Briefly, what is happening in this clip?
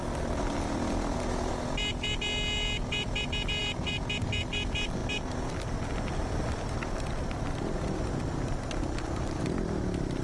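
Motorcycle engine running with wind and road noise.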